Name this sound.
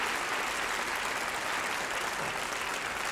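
applause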